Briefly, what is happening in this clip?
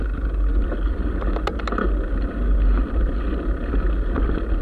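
Mountain bike riding a dirt track: wind rumble on the camera microphone with tyre and frame rattle.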